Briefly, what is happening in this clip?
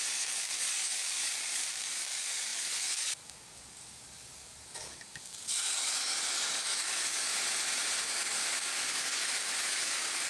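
A kitchen knife chopping carrot on a wooden cutting board, about eighteen quick, even chops.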